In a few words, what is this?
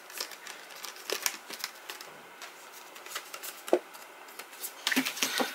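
paper handling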